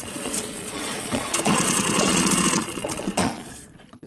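Brother industrial sewing machine stitching a cloth face mask: it runs quietly at first, then stitches faster and louder for about two seconds before stopping near the end.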